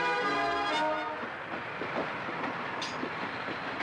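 Soundtrack of a film trailer: a sustained chord dies away about a second in, giving way to a steady rattling rumble with scattered sharp clacks.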